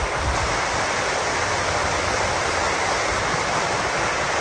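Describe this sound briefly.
Storm runoff rushing down a rocky desert arroyo, a steady loud roar of water close to the microphone.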